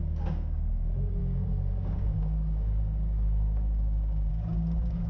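Zetor 7245 tractor engine running steadily under load, heard from inside the cab as the tractor pushes manure. A short clank about half a second in.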